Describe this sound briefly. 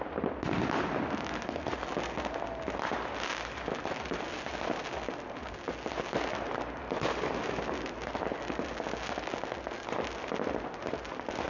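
Many fireworks and firecrackers going off at once: a continuous, irregular barrage of overlapping bangs, pops and crackles.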